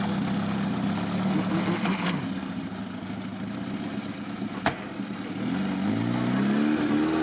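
Lifted ZAZ Zaporozhets off-roader's engine pulling away across deep sand, the revs climbing twice as it accelerates. A single sharp knock sounds about five seconds in.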